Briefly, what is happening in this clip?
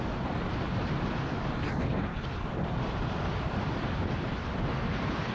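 Steady wind buffeting on the helmet-mounted camera's microphone while a Xiaomi Mijia Pro electric scooter rolls along a paved path, with low tyre and road rumble.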